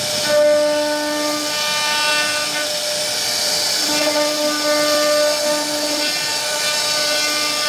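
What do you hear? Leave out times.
CNC wood router spindle whining steadily as its bit carves a relief pattern into a wooden board, over a hiss of cutting.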